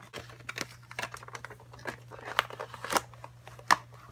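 Clear plastic box sleeve crinkling and crackling as a boxed doll is slid out of it, in irregular sharp crackles, the loudest about four seconds in.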